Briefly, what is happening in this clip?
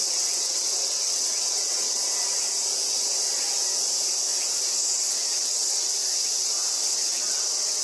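A dense, steady chorus of insects, a shrill high-pitched drone with no breaks.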